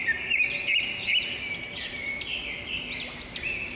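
Birds chirping: a run of short, high notes that rise and fall, repeated over a steady high twitter.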